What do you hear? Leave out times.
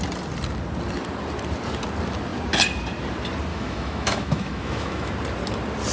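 Steady low outdoor rumble with a few sharp knocks and clinks scattered through it.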